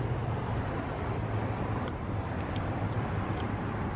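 Steady road traffic noise with the low hum of a vehicle engine running close by.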